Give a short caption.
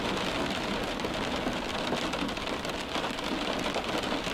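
Steady rain falling, with many small drop ticks scattered through it.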